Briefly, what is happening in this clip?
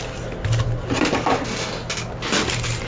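Foil-wrapped Donruss football card packs being handled and set down on a table: irregular crinkling of the wrappers with a few light knocks.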